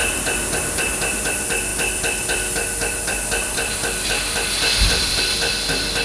Ipswich Station, Burrell Rd, Ipswich, UK - Rhythmic train on Platform 4 in cold drizzle
Waiting for my connection on a dark, cold, wet almost deserted station with a covid face mask that had already been on far too long. Beside me this train ticked away, skipping a beat every now and again, quite oblivious to the crazy world it existed in.
2 recordings joined together.
England, United Kingdom, 2 October